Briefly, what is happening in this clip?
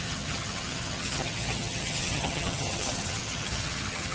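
Vehicle engines running at low speed, a Maruti Gypsy among them, as they crawl through muddy, water-filled potholes, with tyres splashing under a steady rushing noise.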